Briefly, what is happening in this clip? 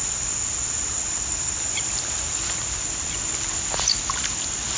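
Juvenile bullfrogs giving short alarm squeaks as they leap into the pond to escape. About five squeaks stand out, scattered through, over a steady high buzz of insects.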